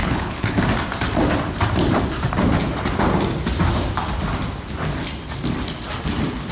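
Half-Arabian warmblood gelding's hooves cantering on sand arena footing: a steady rhythm of soft thuds, about three strides every two seconds.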